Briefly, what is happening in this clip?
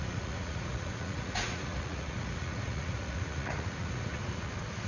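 Steady low roar of a glassblowing shop's glory-hole burner and floor fans. A few sharp metal clinks from the glassblower's tweezers cut across it.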